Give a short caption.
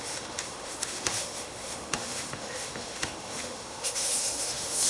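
Paintbrush working decoupage medium over a paper word strip on a journal page: faint brushing and rubbing on paper.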